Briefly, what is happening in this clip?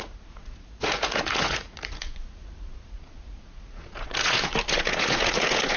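Clear plastic packaging bag crinkling in repeated bursts as it is opened and handled.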